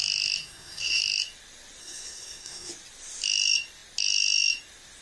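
Buzzer of a homemade three-BC547-transistor AC voltage detector giving short high-pitched beeps, five in all at uneven intervals, each about half a second long. The beeps signal that the circuit's wire antenna is picking up the field of a nearby AC voltage supply.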